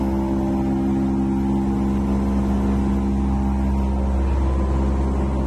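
Steady, loud hum of running machinery: electric motors or pumps holding several constant tones, unchanging throughout.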